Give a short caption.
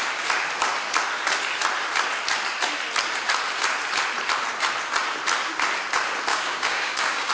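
Audience applause.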